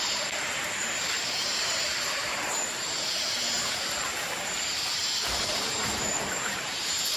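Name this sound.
insects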